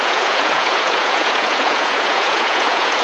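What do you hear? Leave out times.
Mountain stream of glacial meltwater flowing: a steady, even sound of running water that does not change.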